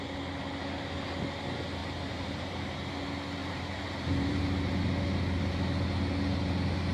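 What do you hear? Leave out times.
Hitachi excavator's diesel engine running steadily.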